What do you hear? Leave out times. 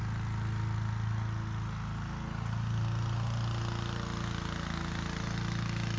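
Honda HRC216 commercial walk-behind mower's single-cylinder four-stroke engine running steadily while cutting grass, growing louder as the mower comes up close.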